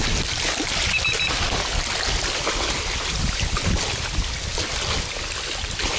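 Wind buffeting the microphone, with small waves lapping against the shore. A quick run of three short high beeps comes about a second in.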